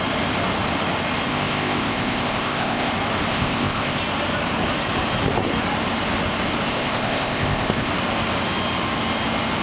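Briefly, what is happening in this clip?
Fire engines running steadily, a constant mechanical rumble with a few faint steady tones in it, with voices mixed in.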